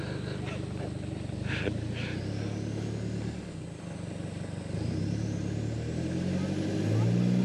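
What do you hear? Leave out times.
Toyota Hilux engine revving under load as the truck climbs a rutted mud hill.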